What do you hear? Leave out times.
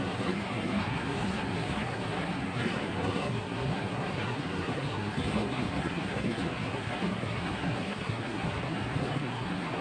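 Steady engine and road noise of a moving bus heard from inside the driver's cab.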